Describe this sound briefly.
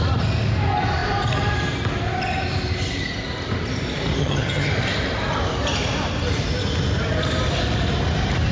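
Basketball bouncing on a hardwood gym floor during play, with scattered sharp strikes. Voices of players and onlookers mix in, and the sound echoes in the gym.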